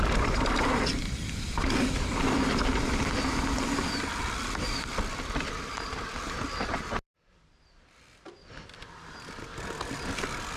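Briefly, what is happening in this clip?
Mountain bike rolling fast down a dirt trail: wind buffeting the rider-worn camera's microphone over tyre rumble on gravel and packed dirt, with scattered clicks and rattles from the bike.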